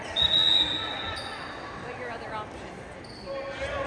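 Referee's whistle blown once for the serve: a single high, steady blast of about a second, echoing in a large gym.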